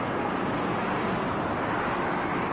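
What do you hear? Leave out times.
Steady city traffic noise, a continuous hum of vehicles.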